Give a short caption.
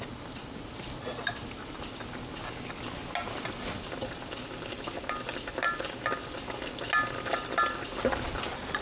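Wooden spatula stirring and scraping the bottom of a stainless steel skillet of shrimp simmering in stock: quiet, scattered taps and knocks over a faint steady hum.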